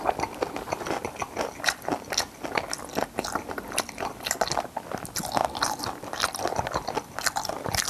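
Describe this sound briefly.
Close-miked mouth sounds of a person chewing braised stingray: wet, sticky chewing with dense crackling crunches from the fish's soft cartilage, going on without pause.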